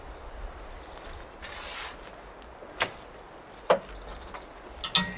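Camp gear being handled around a pickup truck: a short rustle, then two sharp knocks about a second apart, then a metallic clank with a brief ring near the end. A bird chirps a quick run of falling notes at the start.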